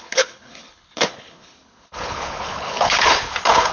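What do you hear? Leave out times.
Skateboard wheels rolling over concrete, with sharp clacks of the board striking and landing on a concrete ledge.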